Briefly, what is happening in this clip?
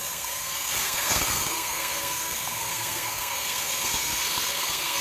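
Sawmill band saw running steadily with a constant tone, ripping jackfruit wood.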